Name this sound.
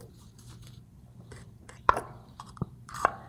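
metal parts handling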